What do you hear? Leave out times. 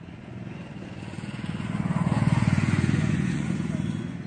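A motor vehicle, likely a motorcycle, passing by.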